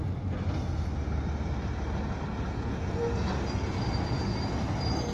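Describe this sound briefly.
A loaded semi-truck with a flatbed of lumber passes close by, its diesel engine and tyres making a steady rumble.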